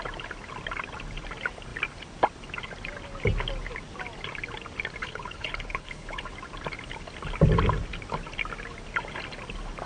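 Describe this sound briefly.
A canoe being paddled through choppy lake water: small waves splash and slap against the hull.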